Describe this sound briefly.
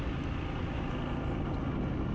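Motorcycle engine running steadily while riding over a gravel dirt road, with road noise from the tyres.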